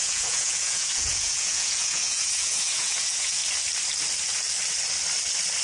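Hot oil sizzling steadily in a shallow pan around three masala-coated whole fish frying, an even, unbroken high hiss.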